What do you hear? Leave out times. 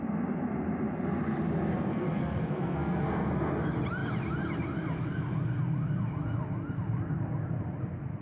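Aircraft engine noise from a plane passing the spotting position.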